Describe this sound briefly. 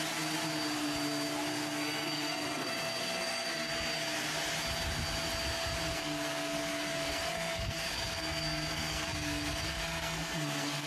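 Upright bagless vacuum cleaner running steadily with a constant whine as it is pushed back and forth over carpet and a rug; its lower hum wavers a little and a low rumble comes and goes with the strokes.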